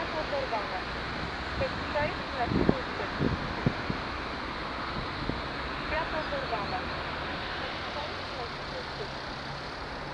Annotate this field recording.
Passing cars and small car crash.